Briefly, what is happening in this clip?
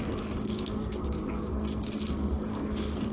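Metal costume jewelry clinking and jingling faintly as hands pick through a pile of pieces: many small scattered clicks.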